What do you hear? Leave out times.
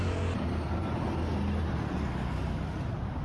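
Street traffic: cars, vans and motor scooters running past on the road.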